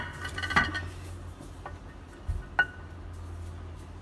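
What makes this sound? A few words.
cooking pot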